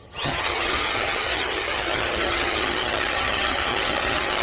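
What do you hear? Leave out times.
Hand-held hair dryer switched on for a test after its broken power cord has been repaired.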